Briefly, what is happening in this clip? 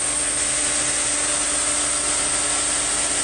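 Jeep Grand Cherokee Trackhawk's supercharged 6.2-litre V8 idling steadily, heard up close in the open engine bay, with a steady high whine over the engine note.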